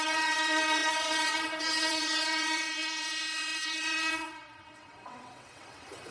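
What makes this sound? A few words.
train horn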